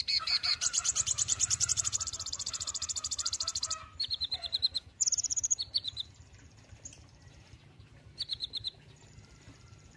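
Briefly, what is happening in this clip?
Male kolibri ninja sunbird singing.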